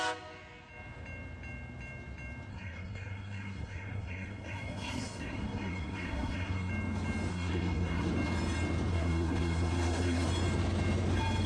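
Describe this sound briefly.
Two TasRail TR class diesel locomotives passing over a level crossing.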